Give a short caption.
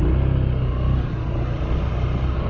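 Small dual-sport motorcycle's engine running while riding at low speed, its low note easing off and picking up again a few times with the throttle, with road and wind noise on the camera's microphone.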